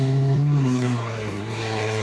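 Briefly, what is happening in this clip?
Lamborghini Aventador's V12 idling with a steady drone, revved in short blips several times.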